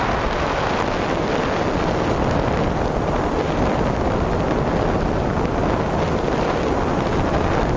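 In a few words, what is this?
microlight aircraft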